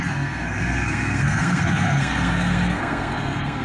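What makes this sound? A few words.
diesel engine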